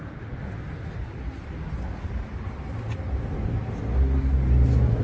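A car engine running, low and steady, growing louder about four seconds in and staying up near the end.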